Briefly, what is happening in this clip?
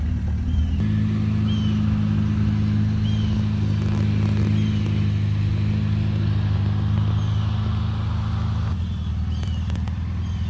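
Farmall Cub tractor's small four-cylinder engine running steadily while pulling cultivator plows through a corn row.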